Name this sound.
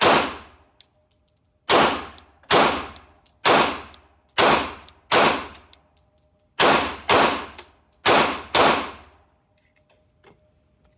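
pistol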